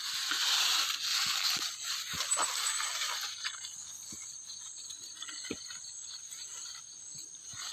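Thin plastic carrier bag rustling and crinkling for the first few seconds as it is handled, then fainter scattered clicks and rustles of hands and the bag moving over stony ground.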